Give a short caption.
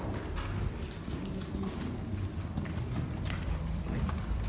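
Footsteps of several people walking, an irregular run of clicking and tapping steps over a low rumble.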